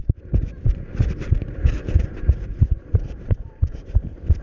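Handling noise on a handheld GoPro: rapid, irregular thumps and knocks, several a second, as the camera is jostled.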